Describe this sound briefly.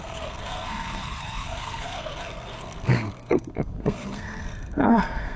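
Spinning reel being worked against a hooked carp pulling on the bent rod: the reel winding and its drag giving line.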